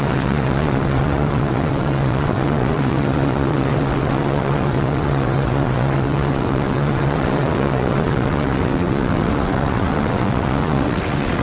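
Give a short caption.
Flexwing microlight's engine and propeller running at a steady drone, with wind rushing over the microphone.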